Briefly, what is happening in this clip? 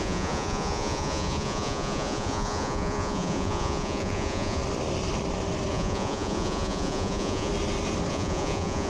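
Engines of a group of dirt bikes and the camera rider's machine running along a street under heavy wind rush on the camera.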